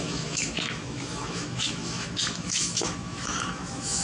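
Light crackles and crunches of dry leaves and twigs as a baby macaque moves and handles things on the forest floor: a scattering of short snaps, several in quick succession in the second half.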